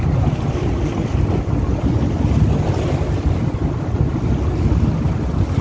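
Steady wind buffeting the microphone over the wash of the sea against a fishing boat's hull.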